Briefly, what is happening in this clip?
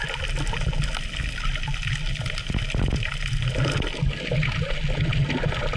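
Water gurgling and sloshing close to the microphone, as heard on a snorkeller's camera, with scattered faint clicks.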